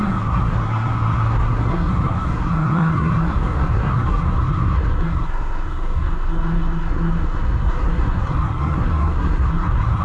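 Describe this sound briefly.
Diesel engine of a 2007 Thomas HDX school bus, a Mercedes engine, running steadily while the bus drives.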